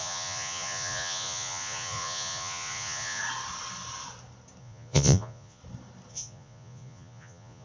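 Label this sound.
hair dryer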